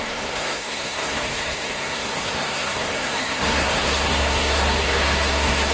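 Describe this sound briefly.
Belt grinder running steadily while a wooden knife handle is sanded against its abrasive belt.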